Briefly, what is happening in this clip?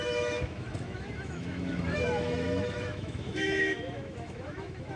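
Vehicle horns honking.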